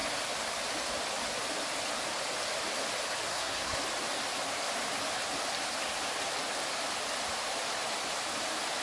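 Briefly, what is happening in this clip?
Stone fountain's water falling and splashing in a steady, even rush.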